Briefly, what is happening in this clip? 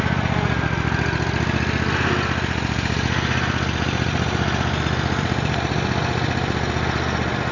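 Gravely Pro-Turn 472 zero-turn mower's 31 hp Kawasaki V-twin engine running steadily as the mower drives along.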